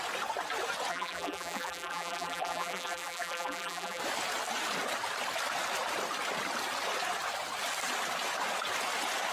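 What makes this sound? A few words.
water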